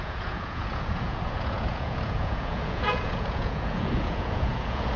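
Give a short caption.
City street traffic: cars driving past one after another, each swelling and fading, over a low wind rumble on the helmet-mounted microphone.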